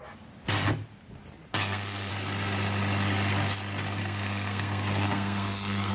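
An open electric arc from 220 V mains burning off a bundle of welding electrodes: a brief flash of arc about half a second in, then the arc catches just before one and a half seconds in and burns with a loud, steady deep buzz and heavy crackling.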